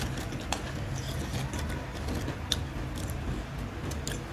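A few sharp, scattered crackles of potato chips being taken from a canister and eaten, over a steady low hum.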